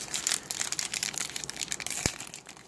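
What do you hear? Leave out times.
Foil wrapper of a Topps trading-card pack crinkling and tearing as it is opened by hand.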